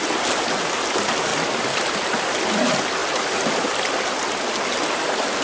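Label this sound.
sluice water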